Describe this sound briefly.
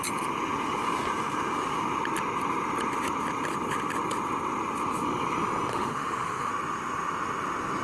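Fire-Maple integrated canister gas stove burning steadily with a loud hiss as it heats water.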